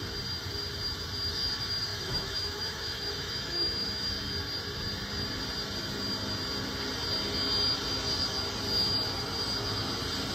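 Stationary Soo Line 1003 steam locomotive idling: a steady low rumble and hiss with a thin, constant high whine over it and a few faint ticks.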